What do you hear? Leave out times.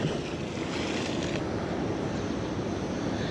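Steady wind rushing over an action-camera microphone.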